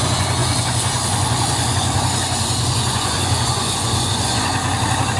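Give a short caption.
Heavy diesel trucks going by on a highway: a steady low engine drone with tyre and road noise, holding at much the same level throughout.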